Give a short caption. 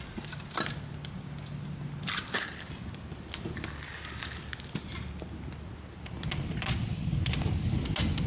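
Split firewood being set into a steel fire ring.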